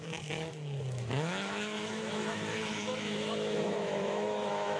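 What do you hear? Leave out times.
Rally car engines run hard at high revs, the engine note dropping and climbing back several times as the drivers lift off and accelerate again through the bends, with tyre noise on the snowy surface.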